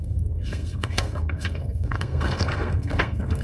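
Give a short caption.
A large spiral-bound flip-chart page being turned: paper rustling, with several light clicks and clinks, over a steady low hum.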